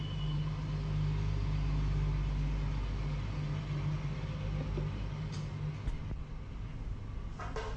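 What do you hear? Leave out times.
Street traffic: vehicle engines running with a steady low hum, and horns honking in short repeated toots.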